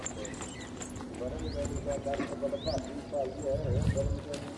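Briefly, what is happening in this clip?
A person's voice in drawn-out, wavering tones, with a few short rising bird chirps.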